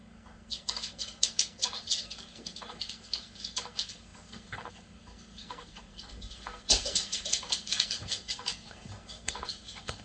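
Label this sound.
clock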